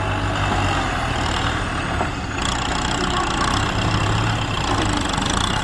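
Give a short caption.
Tractor diesel engines running steadily as a front-blade tractor pushes soil.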